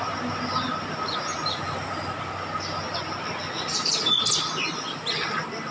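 Small birds chirping: scattered short high calls, with a quick flurry of them about four seconds in, over a faint steady tone.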